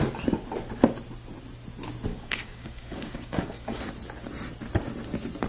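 Hands handling and opening a cardboard smartphone box: scattered light taps, clicks and rubbing sounds at irregular intervals.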